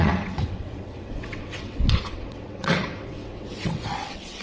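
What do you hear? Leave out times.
Hard plastic toy vehicles clicking and knocking as they are handled and turned over.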